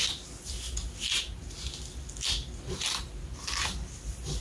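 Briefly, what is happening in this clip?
Hairbrush strokes through a section of tightly coiled hair.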